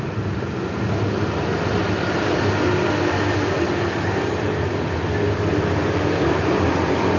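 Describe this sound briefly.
Steady road traffic noise, a continuous rumble of passing vehicles.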